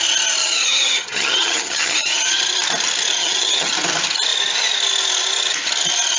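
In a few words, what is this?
RC car motor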